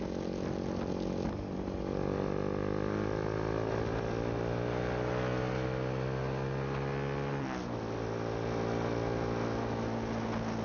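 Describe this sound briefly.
Suzuki GSX-S150's single-cylinder four-stroke engine pulling at road speed, its pitch rising and falling with the throttle.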